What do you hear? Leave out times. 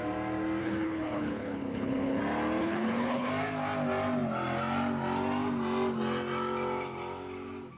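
Drag car's engine revving hard through a tire-smoking burnout.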